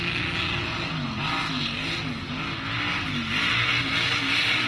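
Mega mud truck's engine revving hard, its pitch rising and falling over and over as the driver works the throttle across the mud track.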